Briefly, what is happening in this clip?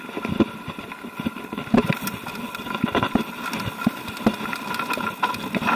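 Orbea Alma hardtail mountain bike rattling and clattering over rocky singletrack, with irregular sharp knocks as the wheels hit stones and bumps, over a steady high-pitched hum.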